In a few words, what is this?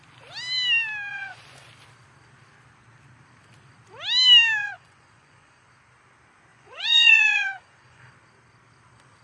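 cat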